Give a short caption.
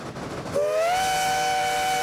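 Shay steam locomotive's whistle sounding a chord of several notes in long blasts.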